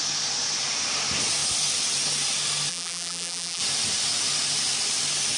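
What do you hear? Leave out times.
Textile ring-twisting frame running: a loud, steady whir and hiss of many spinning spindles and rollers over a low, even motor hum.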